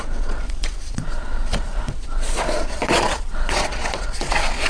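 Paper-crafting handling sounds: the tip of a liquid glue bottle scraping along a cardstock tab, then sheets of card rustling and rubbing as they are lifted and folded, loudest about three seconds in.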